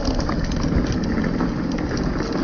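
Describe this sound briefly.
Mountain bike rolling down a rocky dirt trail: steady tyre crunch on gravel and stones with constant small rattles and ticks from the bike.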